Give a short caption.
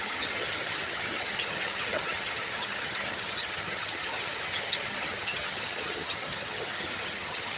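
Steady, faint rain hiss: rain falling on wet ground and foliage.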